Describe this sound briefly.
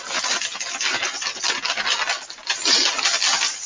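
Dry cereal pouring from a large bag into a bowl.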